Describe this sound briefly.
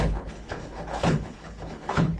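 Large cardboard box being pulled open and handled.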